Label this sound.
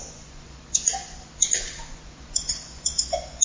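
mouse clicks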